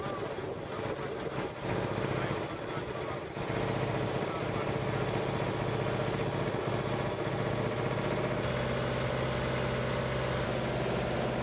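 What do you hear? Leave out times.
Boat engine running steadily while under way, its note shifting a few times.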